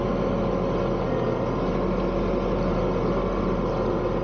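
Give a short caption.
Hangkai 48V 1200W electric outboard motor running the boat at speed.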